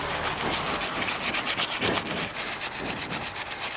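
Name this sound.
scrubbing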